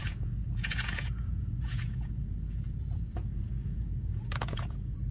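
A baby chinchilla nibbling, with several short, scratchy crunches spaced irregularly over a steady low hum.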